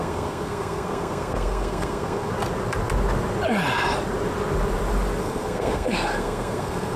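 Honeybees buzzing steadily around an open hive, with louder swoops of buzzing that fall in pitch about three and a half and five and a half seconds in. A couple of sharp clicks come about two and a half seconds in.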